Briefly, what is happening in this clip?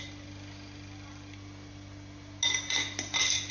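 A metal fork clinking and scraping against a ceramic plate while scooping up sugar.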